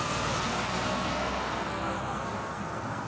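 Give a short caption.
Road traffic.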